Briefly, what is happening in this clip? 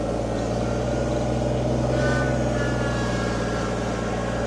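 Kubota BX25D compact tractor's three-cylinder diesel engine running steadily as the tractor drives off.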